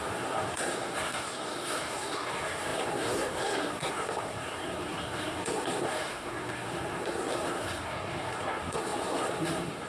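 Metal ladle stirring in a wide aluminium kadai of hot bubbling liquid, clinking against the pan about five times, the sharpest about half a second in, over a steady bubbling hiss.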